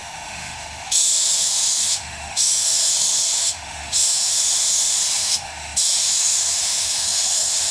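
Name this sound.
disc sander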